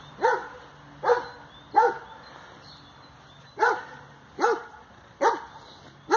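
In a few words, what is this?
dog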